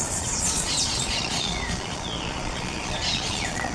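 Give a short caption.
Outdoor ambience.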